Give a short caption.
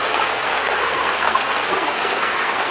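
Shallow woodland stream flowing, a steady babble of running water.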